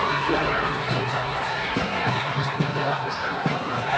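A basketball being dribbled on the hardwood court, a few sharp bounces echoing in the hall, under the steady chatter of many voices from the crowd.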